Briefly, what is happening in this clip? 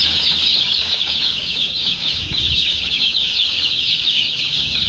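A brood of 12-day-old joper (Ayam Kampung Super) chicks peeping constantly, many high overlapping cheeps at once.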